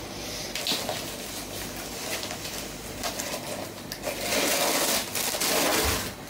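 Clear plastic packing rustling and crinkling as it is handled and pulled out of a new handbag, with small handling clicks first and two louder rustling bursts a little past halfway.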